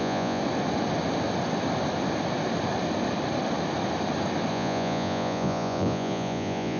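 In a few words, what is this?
river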